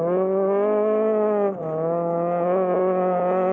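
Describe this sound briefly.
Datsun 1600 (P510) rally car's engine driven hard on a gravel lap. The revs climb and drop again and again, with several sudden lifts off the throttle, and the induction and exhaust sound is heard together.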